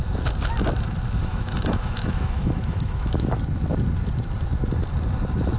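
Wind buffeting the microphone of a camera mounted on a moving road bike: a steady heavy rumble, with scattered clicks and rattles from riding over rough, cracked pavement.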